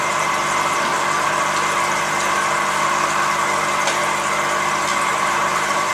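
Steady hum and water hiss from a running aquarium, its pump humming under an even wash of moving water.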